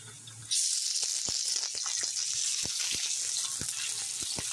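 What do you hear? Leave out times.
Raw chicken pieces hitting hot oil in a wok with fried onions and garlic.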